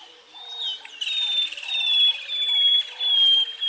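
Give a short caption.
Common nightingale singing, with a short pause between each varied phrase.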